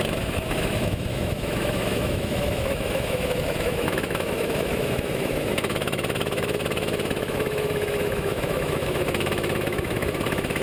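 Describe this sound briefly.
Sodikart RT8 rental kart engine running under load through a lap, its pitch rising and falling gently with speed, over a steady rushing noise.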